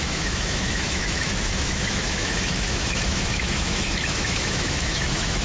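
Underwater recording of white suckers in a creek: steady rushing water noise with a few faint, short squelching snorts from the fish, more like burps than squeaks.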